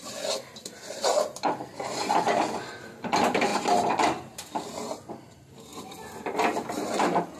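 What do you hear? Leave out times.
A spatula scraping and knocking irregularly against a kadhai, working loose sesame-jaggery mixture that has stuck to the pan as it reheats on the gas.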